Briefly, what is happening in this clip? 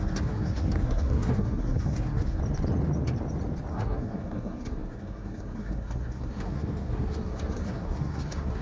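A vehicle travelling over a rough gravel road: a steady low rumble with irregular rattling and clicking of stones and loose parts.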